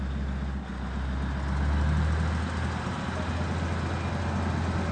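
Diesel railcar's engine running with a low drone as the train pulls along the platform, growing louder about two seconds in, with the engine note shifting about three seconds in.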